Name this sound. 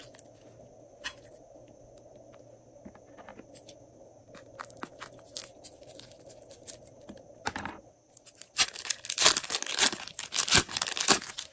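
slime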